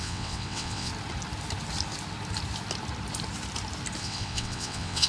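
A hand squishing and turning raw prawns in a thick, wet batter marinade in a metal bowl, making wet squelching and sloshing, with a few sharp clicks near the end.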